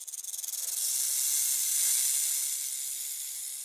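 A hissing whoosh of noise, mostly high-pitched. It swells with a fast flutter over the first second, peaks about two seconds in, then slowly fades.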